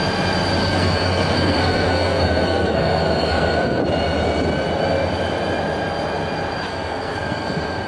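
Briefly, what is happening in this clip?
Union Pacific diesel switch locomotive rumbling as it hauls a cut of cars through the yard under radio remote control, echoing under a bridge, with a steady high whine over the engine.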